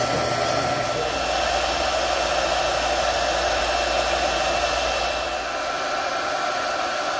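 Voxelab Aquila 3D printer running as it prints: a steady whir of its cooling fans with thin, steady high tones over it. The sound shifts slightly about five and a half seconds in.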